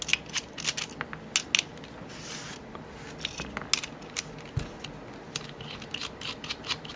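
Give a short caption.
Precision screwdriver turning the bolts out of a steel Master Lock 187XD padlock body: light metallic clicks and scrapes in bunches, with quieter stretches between.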